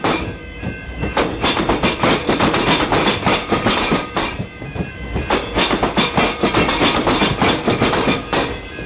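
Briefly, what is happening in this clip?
Electric suburban train passing over a tram square.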